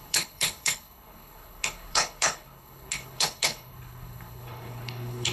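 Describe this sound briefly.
Light hammer taps on a metal drift, driving a new output oil seal into a BMW paralever final drive (bevel box). The taps come in short quick groups of two to five, with brief pauses between.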